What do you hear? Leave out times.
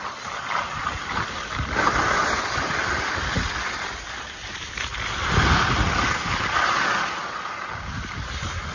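Skis sliding and scraping over groomed, packed snow: a hiss that swells and fades several times.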